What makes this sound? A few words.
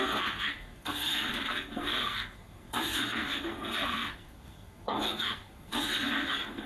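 spatula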